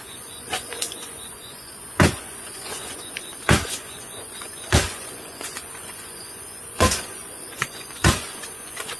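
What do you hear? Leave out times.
A series of sharp chopping blows, a tool striking wood.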